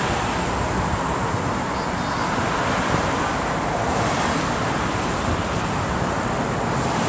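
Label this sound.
ambient noise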